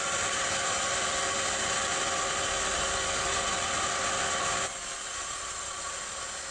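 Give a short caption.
Bandsaw mill running while its blade cuts through a rubberwood log in repeated passes.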